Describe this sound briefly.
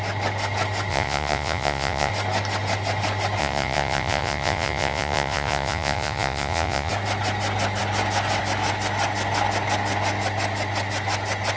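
Electric toka machine (chaff cutter), driven by a 2.5 hp electric motor through a belt and large bladed flywheel, running steadily and chopping green fodder, with a steady hum under a fast regular chopping beat.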